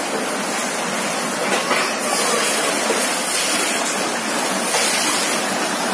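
Fast-flowing brown floodwater from a swollen river rushing over a submerged path and around metal railings: a steady rushing of water.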